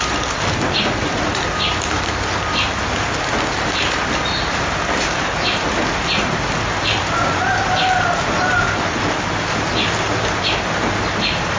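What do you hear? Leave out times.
Dry, charred banana-leaf wrappers rustling and crackling as they are pulled open by hand. A bird chirps repeatedly in the background.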